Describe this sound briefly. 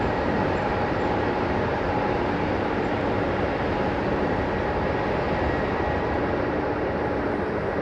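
CFR 060-EA (LE 5100 kW) electric locomotive running.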